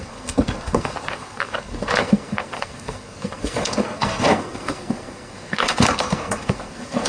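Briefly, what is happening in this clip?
Scattered small clicks, taps and rustles in and around a wire kitten pen.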